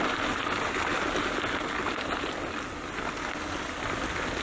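Bicycle tyres rolling over a wet, muddy gravel track, a steady wet hiss with scattered small clicks and rattles.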